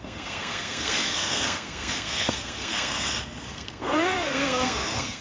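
Nylon hammock and cocoon fabric rustling and crinkling as he shifts in it, with a short pitched call rising then falling about three and a half seconds in.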